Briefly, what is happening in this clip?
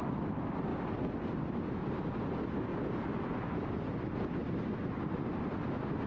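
A car driving at steady speed: a constant rumble of tyre and road noise with engine hum, without changes.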